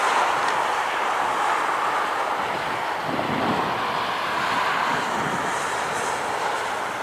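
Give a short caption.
Boeing 757-200 freighter's twin jet engines at take-off thrust as it lifts off and climbs away.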